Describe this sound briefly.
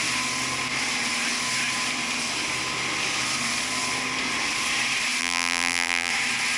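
Outboard motor running steadily at speed, its drone mixed with a steady rush of wind and water as the boat planes through chop.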